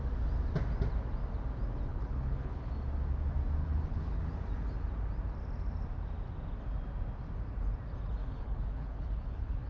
all the mornings of the ... - apr 10 2013 wed